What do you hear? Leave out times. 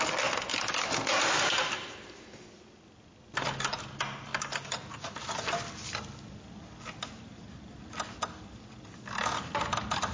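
Rapid plastic clicking and rattling from hands working the plastic parts of an Epson inkjet printer's paper-feed area, in three bursts.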